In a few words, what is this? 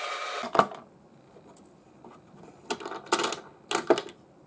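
drill press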